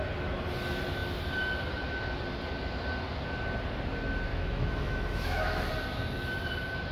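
Diesel semi-truck engines running in an enclosed loading-dock building, a steady rumble with a thin constant whine, while a tractor-trailer backs into a dock. Two short hisses, about half a second in and again near five and a half seconds in.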